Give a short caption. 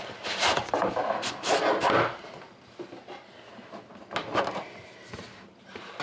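Plastic shrink-wrap being picked, torn and crinkled off a sealed cardboard trading-card box, with hands scratching and tapping on the box.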